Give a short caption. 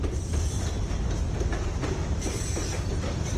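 Freight train of autorack cars rolling past close by: a steady rumble of wheels on rail with clickety-clack over the joints and brief high wheel squeals now and then.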